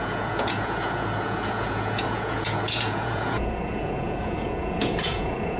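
Hom Design Spectre butterfly knife (balisong) flipped open in an aerial: sharp metallic clicks of the handles and pivots, the loudest pair about halfway through, with a few lighter clicks before and another pair near the end.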